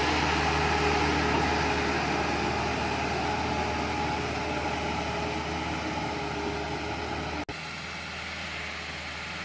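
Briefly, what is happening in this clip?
Chiến Thắng light truck's diesel engine running as the heavily loaded truck crawls through deep mud.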